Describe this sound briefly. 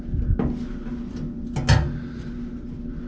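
Light metallic knocks and clicks from handling an MSR Firefly liquid-fuel stove's fuel valve and line while opening it to prime the burner, over a steady low hum.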